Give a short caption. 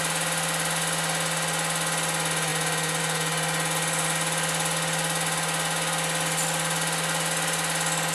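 Steady whir and hum of an 8mm film projector running, with hiss and no change in pitch or level.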